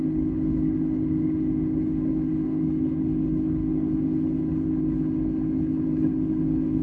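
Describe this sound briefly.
Boeing 737 cabin drone during the climb after takeoff, heard from inside the cabin: the turbofan engines at climb power give a steady low hum with a few held tones above it, over a wash of airflow noise.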